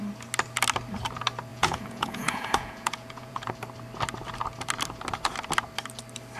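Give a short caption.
Rapid, irregular clicking and tapping from an iBook G3 laptop, over a steady low hum.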